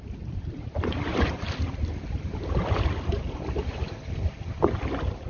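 Wind blowing on the microphone over choppy water, with several short splashes of waves.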